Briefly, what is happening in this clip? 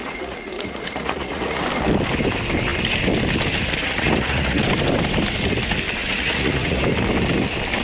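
Mountain bike rolling over a rocky dirt trail: tyres crunching on gravel and stones.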